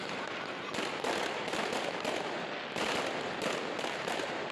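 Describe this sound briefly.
Fireworks going off.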